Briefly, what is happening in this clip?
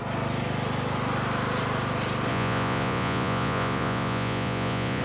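Riding lawn mower engine running steadily under way, an even drone throughout.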